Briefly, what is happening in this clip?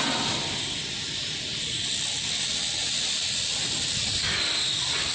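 Handheld laser welder welding sheet steel.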